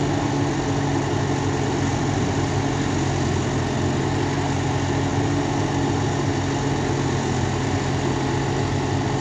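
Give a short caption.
Ponsse Wisent forwarder's diesel engine running steadily as its hydraulic crane grabs and lifts pine logs.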